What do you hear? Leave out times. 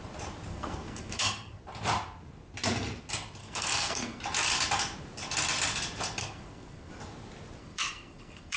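Clicks, knocks and scraping from a convection kerosene heater being handled and lit.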